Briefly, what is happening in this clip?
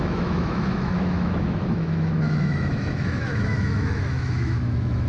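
Snowmobile engine running under way: a steady engine drone over loud rushing noise.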